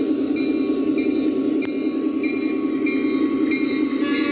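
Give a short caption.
Lionel O scale EMD SD70ACE model diesel locomotive running, its onboard sound system playing a steady diesel engine drone.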